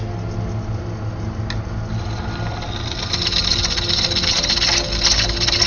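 Wood lathe running with a steady low motor hum while a turning tool cuts into a spinning birch bowl blank. A sharp tick comes just after the start. About one and a half seconds in, the cut begins: a hiss of shavings coming off the wood that grows louder through the rest.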